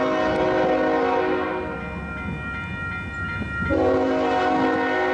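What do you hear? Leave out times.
Diesel locomotive horn on an approaching freight train sounding a series of about six long blasts, with a couple of short toots among the last ones: a grade-crossing warning. After the horn stops, the train's rumble and the clicking of its wheels on rail joints grow louder as it nears.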